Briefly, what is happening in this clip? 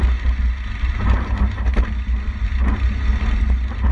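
Wind rushing over the microphone of a bicycle-mounted camera riding fast, a loud steady rumble, mixed with tyre noise on asphalt and scattered knocks and rattles of the bike over the rough, patched road.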